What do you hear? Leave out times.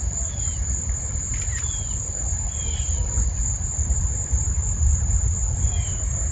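Steady high-pitched drone of insects in the grass and trees.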